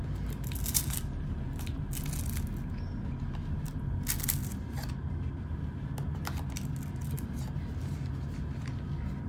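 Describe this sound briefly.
Worn, flaking ear pad being pried and peeled off a Beats Studio Wireless headphone ear cup with a knife blade.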